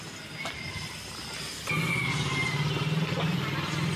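A small motorcycle engine running close by, coming in suddenly about two seconds in as a steady, pulsing drone with a faint high whine; before that, only low street background.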